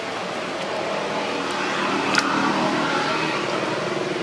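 A motor vehicle engine humming steadily and slowly growing louder, with one sharp click about halfway through.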